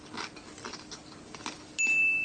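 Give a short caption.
Biting into a crispy deep-fried pork pinaputok.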